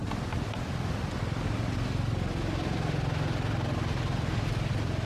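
A low, steady motor vehicle engine hum that grows louder in the middle and eases slightly near the end, with a few faint clicks in the first second.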